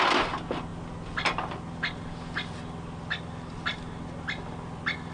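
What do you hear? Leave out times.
Aluminium step ladder being handled and stood against a wall.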